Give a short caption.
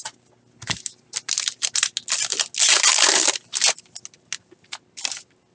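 Foil wrapper of a 2018 Donruss baseball hobby pack being torn open and crinkled by hand.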